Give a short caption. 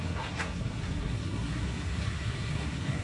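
Boom truck's diesel engine running steadily while the crane holds a utility pole, with scattered short knocks and clicks of work on the pole.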